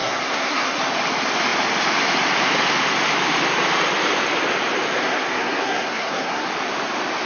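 Steady rush of floodwater running across a road, with the spray of a pickup truck and then a car driving through it.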